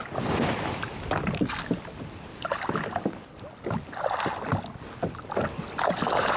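Water splashing and sloshing as a hooked trout thrashes at the surface and is scooped with a landing net beside a kayak, with scattered sharp knocks of gear against the kayak.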